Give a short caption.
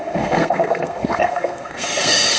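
Scuba diver breathing through a regulator underwater.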